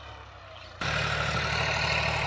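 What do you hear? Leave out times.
Massey Ferguson 260 diesel tractor engine running steadily under load while pulling a disc harrow, slowly fading as it moves away.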